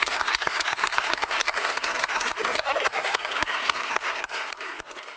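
Audience applauding, with one person's hands clapping loudly and sharply close by. The applause cuts off abruptly near the end.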